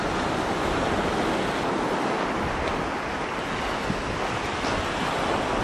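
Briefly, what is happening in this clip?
Sea surf breaking and washing on a sand-and-shingle beach, a steady rushing that swells and eases gently, with wind across the microphone.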